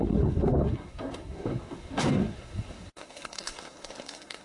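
A single hard slam about two seconds in as the pickup truck is shut, over rumbling wind noise on the microphone; after that only faint light clicks.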